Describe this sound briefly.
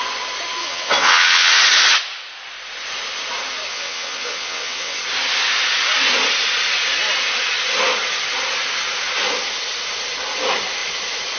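Peppercorn A1 steam locomotive 60163 Tornado starting its train. A short whistle tone sounds first.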